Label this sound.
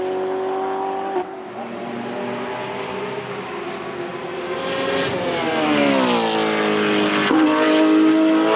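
race car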